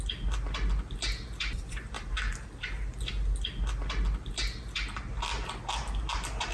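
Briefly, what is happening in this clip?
A baby monkey eating noodles: faint chewing and lip-smacking, many small irregular clicks.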